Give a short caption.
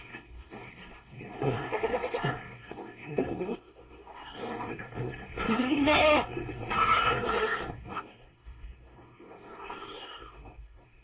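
Goats bleating.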